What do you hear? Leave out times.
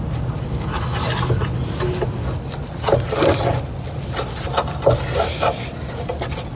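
Hands working a rusty brake caliper on a car's front hub: light scraping and rubbing with a few sharp metal clicks and knocks.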